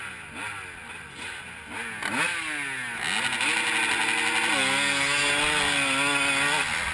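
Motocross bike engines at the starting gate revving in short blips, then the rider's own bike held at full throttle from about three seconds in as it launches, its pitch climbing and stepping up through a gear change before easing off near the end.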